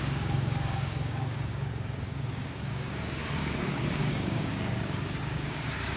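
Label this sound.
birds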